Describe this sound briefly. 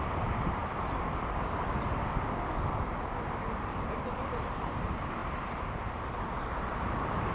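Steady city road traffic, cars passing close by, heard from a bicycle riding in the traffic lane, with a low wind rumble on the microphone.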